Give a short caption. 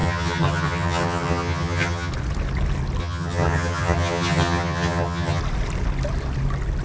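Sea water washing against the shoreline rocks, with a steady low hum underneath and scattered faint clicks.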